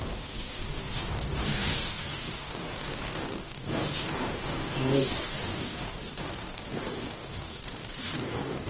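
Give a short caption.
Dry green cardamom pods rustling as a hand stirs and scoops them and lets them run back into a woven plastic sack, with the sack's plastic crinkling; a steady hiss-like rustle broken by several sharper crackles.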